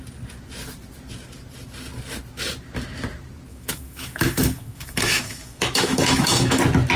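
Small scratches and ticks of a pen-style craft knife cutting around a bat sticker on a sticker sheet. They are faint at first, with a sharp click about halfway and a denser run of scratching and paper rustle in the last two seconds.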